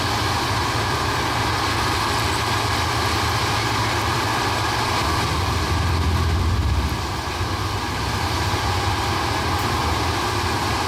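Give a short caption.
Plasser & Theurer 09-32 ballast tamping machine working on the track, running steadily.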